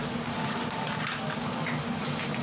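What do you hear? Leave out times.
Kitchen scissors snipping and crunching through cooked king crab shell, with irregular clicks and clatter of shell on metal trays, over a steady low hum.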